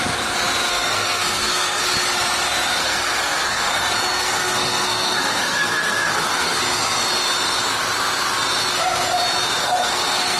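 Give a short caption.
A few faint clicks.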